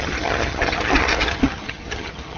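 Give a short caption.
Dense crackling rustle of a small paper cone of fishing bait being handled and shaken into a palm.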